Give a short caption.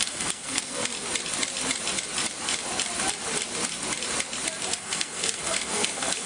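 Automatic screw-making machines running at speed: a rapid, even metallic clatter of repeated strokes as screw blanks are fed along the rail and formed.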